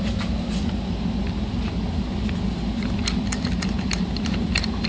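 A steady low hum runs under a scatter of small clicks and knocks, which come mostly in the second half: a camera being handled and repositioned on its mount.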